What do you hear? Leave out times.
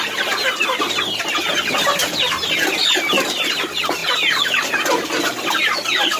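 A large flock of young chickens cheeping and clucking continuously, many short overlapping calls, with a few sharp knocks among them.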